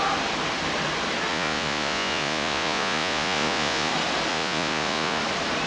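Steady rushing outdoor ambience, an even hiss with no distinct events, the blended wind and distant city noise heard from a high-rise overlooking the sea.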